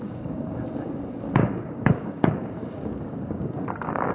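Distant aerial firework shells bursting: three sharp booms about a second and a half, two, and two and a half seconds in, then a run of faint crackles near the end.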